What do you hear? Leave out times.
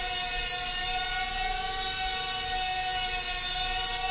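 Blade Nano QX micro quadcopter's four small brushed motors and propellers whining steadily in flight, the pitch wavering slightly as the throttle changes.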